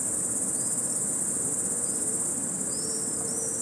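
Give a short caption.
Intense, unbroken chorus of cicadas, a steady high-pitched shrill drone.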